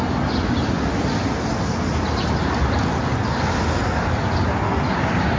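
Steady city street traffic noise, a continuous low rumble of passing vehicles.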